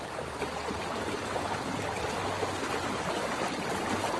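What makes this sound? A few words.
river water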